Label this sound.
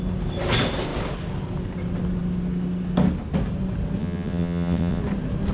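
garbage truck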